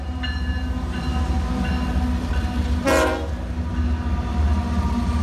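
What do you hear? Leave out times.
Florida East Coast Railway GE ES44C4 diesel locomotives approaching and passing, their low rumble growing steadily louder.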